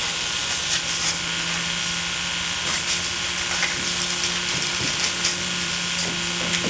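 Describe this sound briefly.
Marker scribbling on a whiteboard in short scratchy strokes, over a steady hiss and a low hum.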